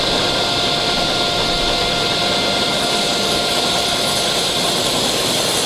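Table saw running at speed, its blade spinning freely with a steady hum and faint whine that hold level throughout.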